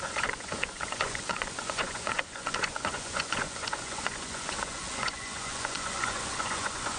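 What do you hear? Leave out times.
Footsteps and the knocking rattle of a firefighter's gear while walking, over a steady mechanical hum of fire apparatus running.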